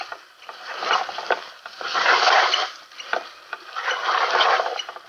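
Wooden spatula stirring and scraping a sticky sesame-seed and sugar-syrup mixture around a frying pan: faint swishing strokes about every second and a half, with a few small clicks of the spatula against the pan.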